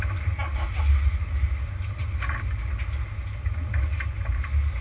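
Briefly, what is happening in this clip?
Steady low rumble of a sportfishing boat's engine running.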